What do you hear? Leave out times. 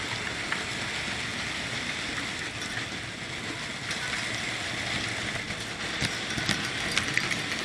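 N gauge model train running along the track, picked up by a camera riding on it: a steady whir and hiss of the small motor and wheels.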